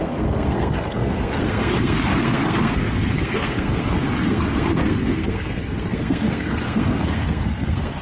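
Wind buffeting the microphone over choppy sea water, with a steady wash of small waves.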